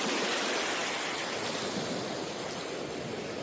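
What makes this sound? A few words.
ocean waves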